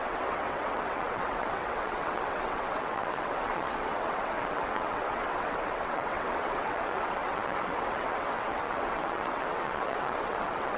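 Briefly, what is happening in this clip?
Steady rush of a shallow mountain river flowing over its stony bed.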